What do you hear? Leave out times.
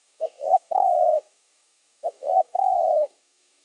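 Spotted dove cooing its rival-challenging territorial call.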